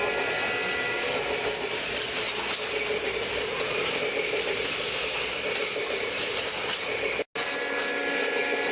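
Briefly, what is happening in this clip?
HO-scale model train and slot cars running: a steady whir of small electric motors and wheels on track, with a few held whining tones.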